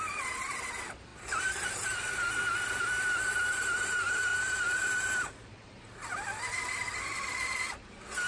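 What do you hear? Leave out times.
RC4WD Trail Finder 2 scale truck's electric motor and gearbox whining under throttle, pitch rising and falling.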